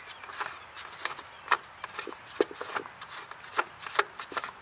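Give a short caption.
The plastic cap on a lawn tractor engine's air filter housing being unscrewed by hand: a run of small, irregular clicks and scrapes.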